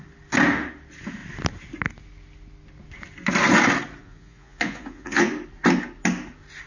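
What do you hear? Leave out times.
Handling of a Festool SYS-MFT systainer's hard plastic case: irregular knocks, rattles and scrapes of the lid and body, with a few sharp clicks late on as the T-Loc latch is worked.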